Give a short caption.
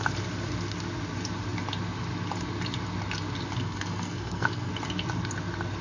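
Potato fries deep-frying in a pot of hot oil: a steady bubbling sizzle with scattered crackling pops, over a steady low hum.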